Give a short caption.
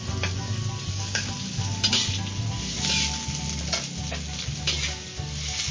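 Chili slices, onion, ginger and whole spices frying in hot oil in a wide metal pan, with a steady sizzle. A metal spatula scrapes and taps against the pan as they are stirred.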